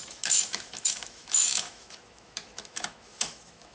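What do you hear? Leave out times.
A socket ratchet clicking in quick runs of strokes as the mounting bolts are run in and tightened.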